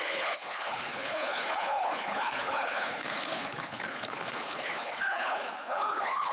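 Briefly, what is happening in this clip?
A basketball being dribbled on a hardwood gym floor, with spectators' voices carrying through the hall.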